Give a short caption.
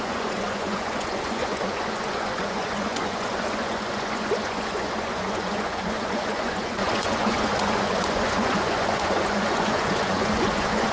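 Steady rushing noise of running water throughout.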